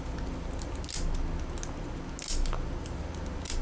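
A pause in speech with about five faint, scattered clicks over a low steady hum.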